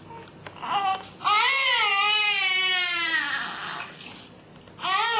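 Newborn baby crying: a short wail, then one long wail of about two seconds, then another short wail near the end.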